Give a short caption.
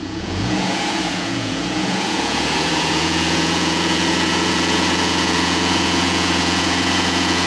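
2009 Subaru Outback's 2.5-litre flat-four petrol engine free-revving in Park, heard from inside the cabin.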